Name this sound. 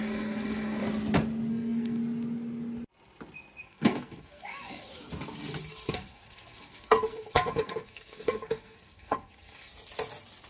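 air fryer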